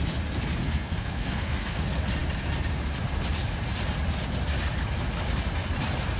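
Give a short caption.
Freight wagons of a broad-gauge train rolling past, a steady low rumble with wheels clicking over the rail joints.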